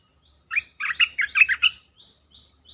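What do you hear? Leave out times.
A bulbul sings three short, loud, bubbling phrases.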